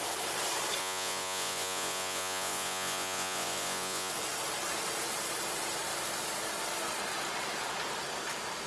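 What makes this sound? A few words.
combine harvester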